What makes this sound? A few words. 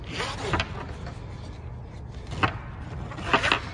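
webbing strap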